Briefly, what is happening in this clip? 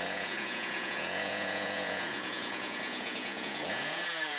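Neotech NH872 two-stroke chainsaw, a Husqvarna 372 clone with its ignition timing modified, being started: a few clicks of handling, short sputtering bursts.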